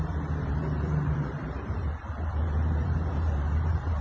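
Steady rumble of road traffic, a loud low drone with a short dip about two seconds in.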